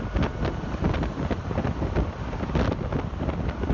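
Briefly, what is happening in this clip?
Heavy wind buffeting on the microphone of a 2014 Kawasaki Versys 1000 cruising at motorway speed in sixth gear.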